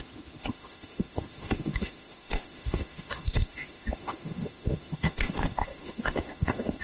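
Hands pressing and smoothing a leather seat cover over its cushion, giving scattered small clicks, taps and soft rubbing, with a few sharper clicks about two and a half and five seconds in.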